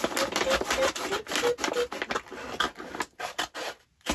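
Brown paper mailing bag being opened by hand: a dense run of crinkling, rustling and crackling paper, with a short lull near the end and one last crackle.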